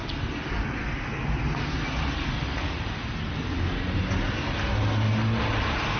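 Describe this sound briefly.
A car driving past on a wet road.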